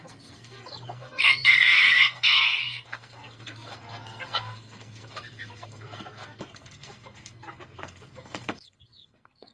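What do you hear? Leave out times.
Chickens clucking.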